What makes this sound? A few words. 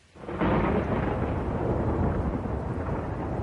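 thunder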